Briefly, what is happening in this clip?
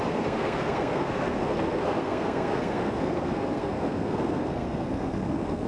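Powered hang glider trike landing and rolling out on grass: loud steady engine and airflow noise.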